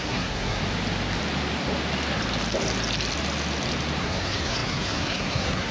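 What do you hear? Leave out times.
Bratwurst sizzling as it fries over a campfire: a steady crackling hiss with fine spits throughout.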